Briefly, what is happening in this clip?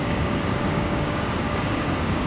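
Motorcycle running steadily at high speed, about 150 km/h in top gear, its engine drone buried under heavy wind rush on the helmet-mounted mic.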